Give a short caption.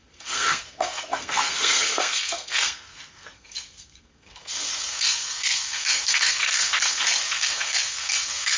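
Aerosol spray-paint can hissing in long bursts.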